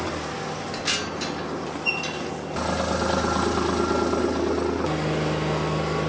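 Side-by-side utility vehicle engine running as it drives off across a pasture, with a brief rattle about a second in. The engine gets louder near three seconds in, and its note steps up around five seconds in.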